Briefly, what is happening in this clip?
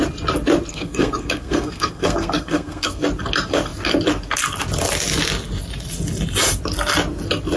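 Close-miked crunching and chewing of a sugar-coated Korean corn dog (Myungrang hotdog), the crisp crust and sugar crackling in many small clicks.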